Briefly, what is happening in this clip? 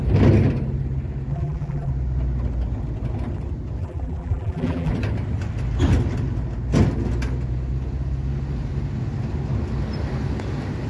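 A vehicle driving slowly over a concrete road, heard from inside the cab: a steady low engine hum and road noise, with a few knocks from bumps along the way.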